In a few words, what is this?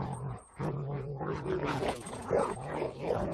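dogs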